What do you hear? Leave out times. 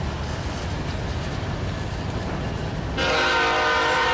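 Diesel freight locomotives rumbling past at close range, wheels clacking on the rails.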